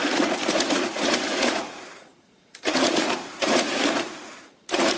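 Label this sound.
mechanical calculator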